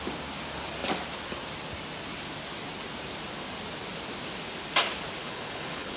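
Metal skimmer knocking against a steel tray as dross is skimmed off molten brass in a crucible: a small knock about half a second in and a sharper metallic click about four and a half seconds in, over a steady rushing noise.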